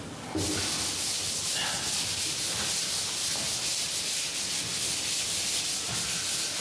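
A felt chalkboard duster scrubbing chalk off a blackboard in repeated back-and-forth strokes. It starts with a knock under half a second in.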